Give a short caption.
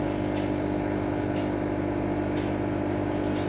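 Steady mechanical hum holding several fixed tones, with a few faint clicks scattered through it.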